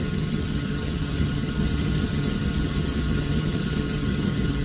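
Steady electrical hum with a faint hiss.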